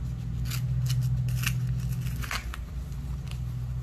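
A rolled cotton fat quarter being unrolled and handled by hand: soft fabric rustling with a few light scratches and one sharp click about two and a half seconds in, over a steady low hum.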